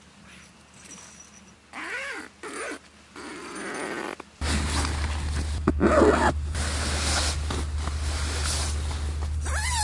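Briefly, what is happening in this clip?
A cat meowing several times.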